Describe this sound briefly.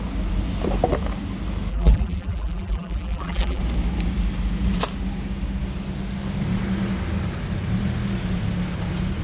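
A vehicle engine running steadily at idle, a low even hum, with a few sharp clicks and rustles from a cardboard game box and plastic bags being handled.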